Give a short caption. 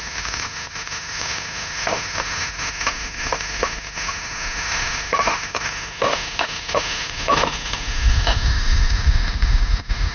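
Sliced onion, red chili and garlic sizzling steadily in oil in a nonstick frying pan.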